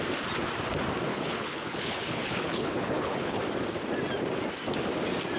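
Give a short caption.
Strong wind buffeting the microphone over waves breaking and washing onto a gravel beach.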